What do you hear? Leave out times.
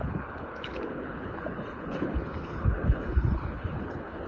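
Wind buffeting the microphone in uneven low gusts.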